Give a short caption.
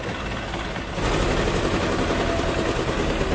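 Tractor diesel engines running steadily.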